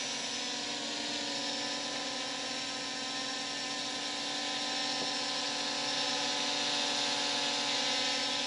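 Temu S177 folding quadcopter's brushless motors and propellers whining steadily as it hovers, the pitch wavering slightly. It grows a little louder past the middle.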